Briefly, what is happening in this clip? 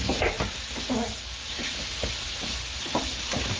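Diced meat sizzling steadily in a frying pan. Over it come irregular knocks and clicks from a knife chopping sweet potato on a plastic cutting board and from a wooden spatula stirring in the pan.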